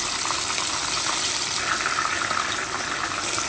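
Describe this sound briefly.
Chicken pieces frying in hot oil in a pot, with a loud, steady sizzle.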